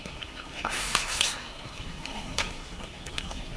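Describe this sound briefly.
Eating soup-soaked rice with chopsticks: scattered light clicks of chopsticks on a bowl and two short wet slurps.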